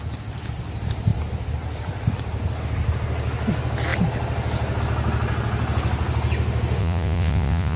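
A steady high-pitched insect drone throughout, with scattered footsteps crunching on dry leaf litter. Under it is a low pulsing rumble that grows stronger about halfway through.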